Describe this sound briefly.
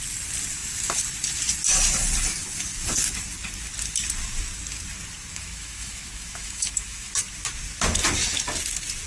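Pork chops sizzling on the grate of a gas grill's infrared burner, a steady high hiss, with scattered sharp clicks and knocks as the chops are lifted off the grate onto a plastic tray.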